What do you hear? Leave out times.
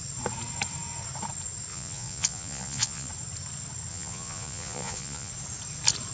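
Outdoor ambience: a steady high-pitched insect drone over a low rumble, with a few sharp clicks and ticks scattered through.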